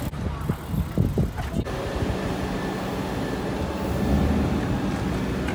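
A few sharp knocks and clatters in the first two seconds, then a vehicle engine running with a steady hum that swells slightly about four seconds in.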